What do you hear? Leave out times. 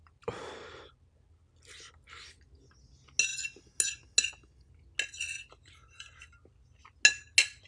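A metal fork clinking against a plate while eating.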